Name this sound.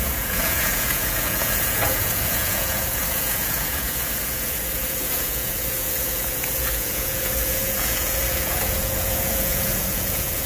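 grilling meat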